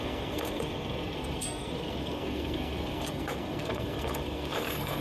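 Scattered light metallic clicks and clinks as a sensor and its metal mounting bracket on an automatic can seamer are handled and adjusted, the sharpest about halfway through and several more near the end. Under them runs a steady mechanical hum.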